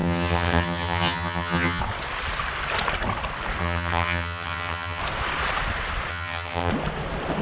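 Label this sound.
kayak paddling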